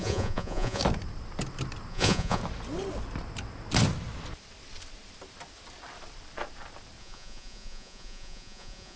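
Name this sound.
nail gun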